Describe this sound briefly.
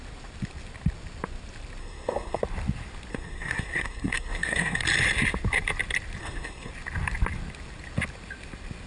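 Underwater sound through a diver's camera: a faint steady water hiss with scattered clicks and knocks.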